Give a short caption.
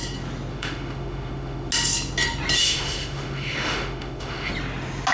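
Metal tongs clinking and scraping against a stainless steel skillet and ceramic bowls as pasta is served, with a few ringing metal clanks.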